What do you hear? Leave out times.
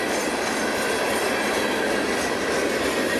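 A long freight train of empty steel hopper cars rolling past, a steady, loud rumble and rattle of wheels on rail, with a thin high wheel squeal running underneath.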